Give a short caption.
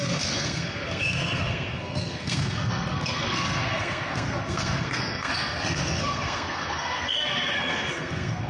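Volleyball game in a large echoing gym: players' voices calling and talking indistinctly, with sharp smacks of the volleyball being hit or bounced and short high squeaks of sneakers on the hardwood floor.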